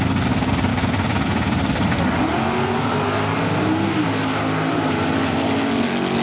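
Classic drag cars' engines rumbling loudly at the start line, then rising in pitch from about one and a half seconds in as the cars accelerate away down the strip.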